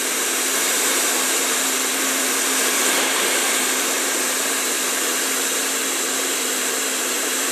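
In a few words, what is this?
hair dryer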